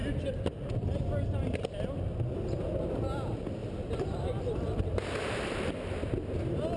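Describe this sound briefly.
Skateboard wheels rolling across a concrete mini ramp, with several louder passes and board clacks, over a steady murmur of people talking.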